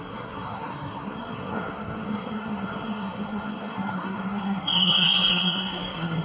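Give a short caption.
Copenhagen Metro train at the platform, its electric drive humming lower and lower in pitch as it slows.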